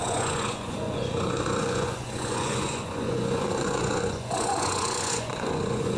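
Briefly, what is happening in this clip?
Domestic cat purring steadily while being stroked.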